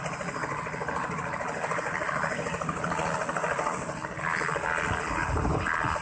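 Light helicopter running on the ground with its main rotor turning, a steady rapid beat of engine and blades. About four and a half seconds in it grows louder with a deeper rumble as it powers up for takeoff.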